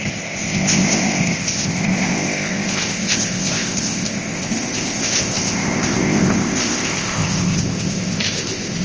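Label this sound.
background noise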